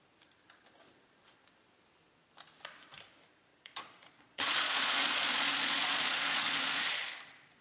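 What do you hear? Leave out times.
Cordless electric screwdriver running to back out a screw from a laptop's motherboard.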